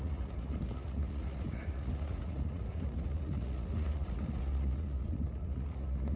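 Car cabin noise while driving slowly through heavy rain: a steady low rumble of the engine and tyres on the wet road.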